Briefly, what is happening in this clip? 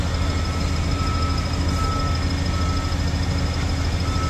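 The diesel engine of a JCB backhoe loader runs steadily at a low pitch. A reversing alarm beeps at even intervals over it.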